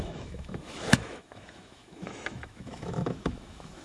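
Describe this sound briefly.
Rustling and shuffling as a person climbs into a car's trunk over a sleeping bag, with a couple of sharp knocks against the car along the way.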